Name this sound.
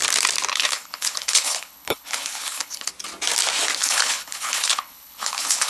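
candy wrapper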